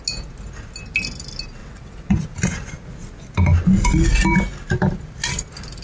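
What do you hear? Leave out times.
A terracotta clay money pot (gullak) handled right against a clip-on microphone: scattered clicks and clinks of fingers and the mic on the hard clay.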